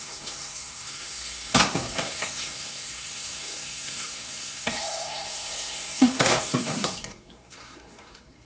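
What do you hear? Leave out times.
Kitchen tap running water into a sink, a steady rush.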